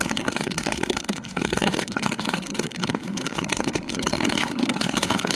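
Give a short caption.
A mountain bike being ridden fast over a rough dirt singletrack: a continuous, dense clatter and rattle of the bike over bumps, with tyre noise on dirt.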